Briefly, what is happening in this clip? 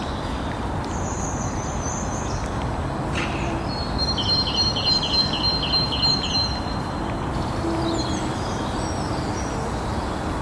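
Small birds singing and chirping over a steady low outdoor background rumble.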